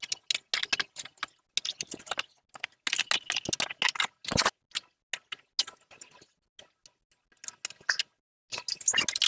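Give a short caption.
Scattered clicks and knocks of plastic body parts being handled and fitted on a dirt-bike frame.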